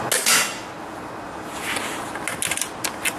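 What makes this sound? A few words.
air rifle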